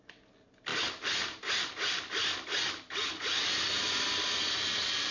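Cordless drill backing out a long machine screw: a quiet moment, then short pulses of the trigger about three a second, then the motor running steadily as the screw spins out.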